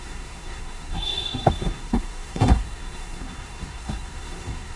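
Hands pressing and tapping a plastic interior trim panel in a car: a few knocks and clicks, the loudest about two and a half seconds in, with a brief high squeak a little over a second in.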